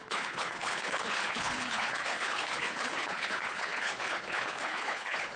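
Audience applauding in a hall, starting suddenly and holding steady.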